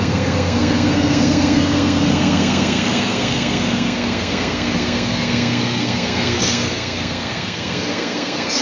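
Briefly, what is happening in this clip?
Rail grinding train passing slowly, its grinding stones on the rails making a steady rushing noise.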